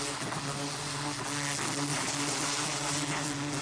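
Pressure washer running: a steady motor drone under the loud hiss of the high-pressure jet cutting into the soil of a flower bed, churning up dirt and roots.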